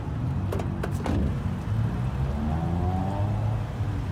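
A car door being shut: a couple of light clicks, then one solid thump about a second in, on a 2013 Toyota Highlander's driver's door.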